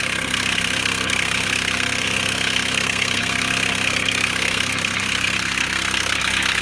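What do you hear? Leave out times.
The 1.9 litre ABL turbodiesel engine of a VW T4 van idling steadily on a test run, after a new alternator belt and coolant flange were fitted.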